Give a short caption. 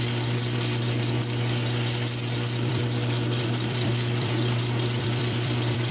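South Bend metal lathe running steadily, its constant motor and drive hum under the hiss of a parting tool cutting into the spinning workpiece.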